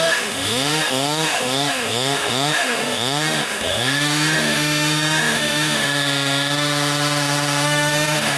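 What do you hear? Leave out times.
Petrol-engined saw cutting wood.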